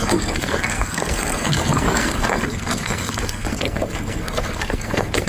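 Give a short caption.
A small boat's engine running steadily, with water splashing and rushing along the hull.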